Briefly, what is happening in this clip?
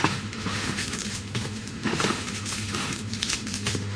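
Plastic candy bar wrapper crinkling irregularly as it is torn open.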